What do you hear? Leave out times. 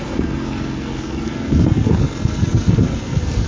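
A boat's engine running steadily at an even pitch.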